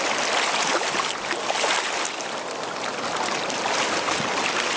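Fast river water rushing and churning, with splashing at the surface where a hooked fish thrashes.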